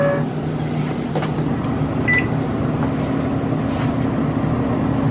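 A steady low hum runs throughout. A steady higher tone stops about half a second in, and a short high chirp comes a little over two seconds in.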